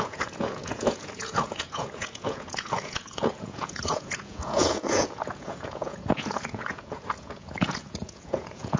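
Close-miked eating of glass noodles in a thick sauce: wet chewing and mouth clicks, with a louder slurp about four and a half seconds in.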